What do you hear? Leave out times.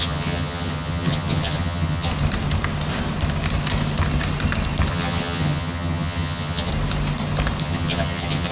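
Computer keyboard typing in quick bursts of keystrokes as a username and password are entered, over a steady low hum.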